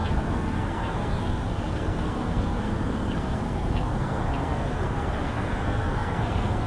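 Steady low outdoor rumble, with a few faint, short high chirps of small birds scattered through it.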